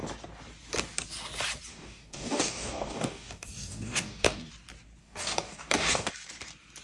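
Paper placeholder cards being slid and gathered off a spiral-bound page, with soft paper rustles and light taps on and off.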